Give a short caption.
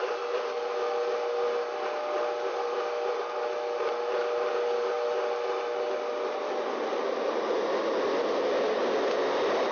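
Rotary floor machine spray buffing, running with a steady multi-tone hum.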